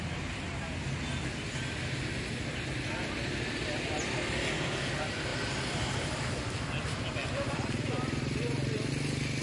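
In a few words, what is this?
engine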